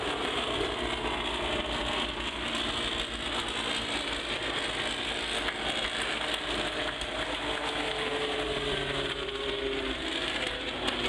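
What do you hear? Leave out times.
Formula One cars' engines running at low speed as the cars drive past one after another, their notes rising and falling as they pass.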